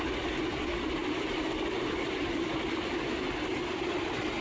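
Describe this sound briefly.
Mountain stream flowing.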